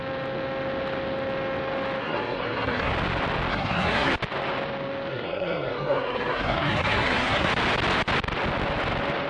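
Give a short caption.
Onboard audio of a small electric FPV plane in flight: the Turnigy 2822 brushless motor and 7060 propeller running with a held tone under heavy wind rush. The tone drops out several times, leaving loud hiss and a few sharp clicks, as the 5.8 GHz video link breaks up at long range.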